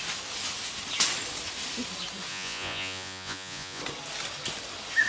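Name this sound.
forest ambience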